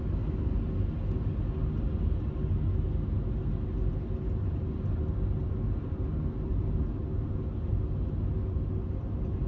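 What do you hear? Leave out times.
Steady low rumble of a car driving along an open highway, heard from inside the cabin: tyre and engine noise.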